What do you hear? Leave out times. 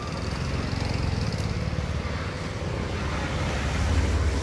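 Street traffic.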